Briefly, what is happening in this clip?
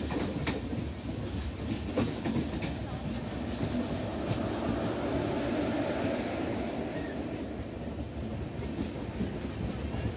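Track sounds of a moving LHB passenger train heard from an open coach door: a steady wheel rumble with repeated clickety-clack over rail joints, close alongside another train's coaches.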